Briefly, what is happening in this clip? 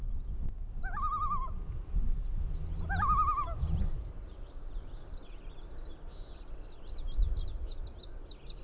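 Woodland birds calling.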